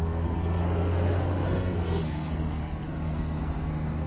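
12-valve Cummins diesel pulling under load, heard from inside the truck's cab, with the whistle of its BorgWarner SXE364 turbo with a T51R-mod compressor cover rising for about two seconds and then falling away.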